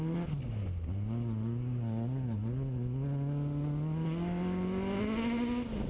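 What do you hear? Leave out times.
Rally car's engine revving hard on a gravel road, its pitch climbing through each gear and dropping sharply at the shifts and lifts, over a steady rush of tyre and gravel noise.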